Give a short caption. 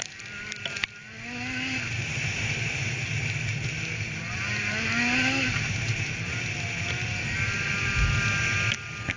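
Polaris snowmobile engine running under throttle on the trail, its pitch climbing and falling several times as the rider accelerates and eases off, over a steady high whine.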